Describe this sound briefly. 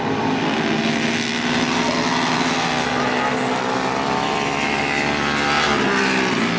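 Flat-track racing motorcycles running hard around a dirt oval, the engine note rising and falling as the riders accelerate and back off through the turns.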